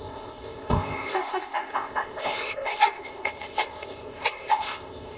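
A loud thump of the phone being handled about half a second in, then a person laughing in short bursts close to the microphone, with a few small knocks from the handling.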